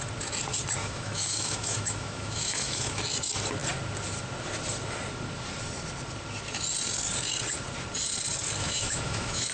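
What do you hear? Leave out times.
Scissors snipping through cotton batting, cutting around the edge of a circle: several runs of quick, crisp snips with short pauses between them.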